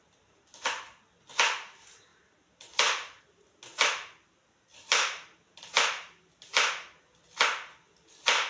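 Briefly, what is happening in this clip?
Kitchen knife chopping vegetables on a plastic cutting board.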